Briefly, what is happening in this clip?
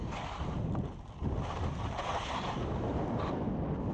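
Wind buffeting the GoPro HERO3+ microphone in loud, uneven gusts, with skis sliding over snow beneath it.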